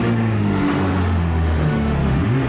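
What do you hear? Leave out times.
McLaren 600LT's twin-turbo 3.8-litre V8 running with repeated throttle blips, its note rising and falling.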